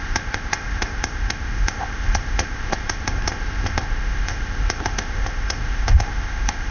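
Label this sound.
clicking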